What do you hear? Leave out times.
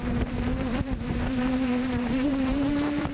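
Quadcopter drone's motors and propellers whining steadily, heard from its own camera.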